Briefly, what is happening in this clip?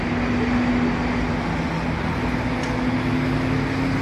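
Road traffic on a city avenue: a steady wash of car and bus engines and tyres, with engine hum rising and falling slowly as vehicles pass.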